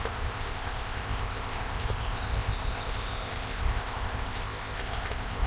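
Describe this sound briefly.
Steady rain falling on a camper van's roof and windows, with a low rumble underneath.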